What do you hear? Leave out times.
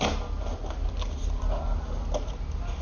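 A cardboard shipping box being cut open with a slim metal craft knife: scattered scrapes and clicks of the blade on the tape and cardboard, with a few sharper knocks against the box, over a steady low hum.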